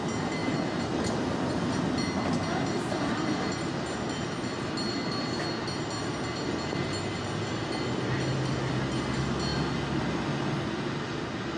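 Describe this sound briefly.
San Francisco cable car running down its track, with the cable moving in the street slot beneath it.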